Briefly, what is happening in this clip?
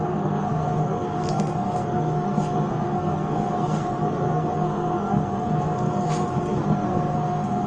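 Sugar-wax paste being pressed onto and pulled off underarm skin, giving scattered short sticky clicks and squishes, over a steady hum with a constant tone.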